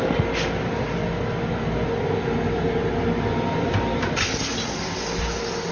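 LIRR M7 railcar toilet flushing: about four seconds in, the push-to-flush button is pressed and a hissing rush of water sprays into the stainless steel bowl. Throughout, the steady hum of the railcar runs underneath.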